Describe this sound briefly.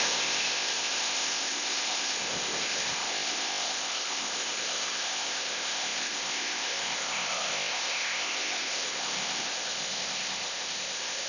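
Homemade belt sharpener, a 2-inch by 132-inch abrasive belt driven by a 2 HP motor at about 3,600 feet per minute, running and grinding the rust off a steel iceboat runner pushed along its flat tool-steel platen. The grinding hiss is steady and unbroken throughout.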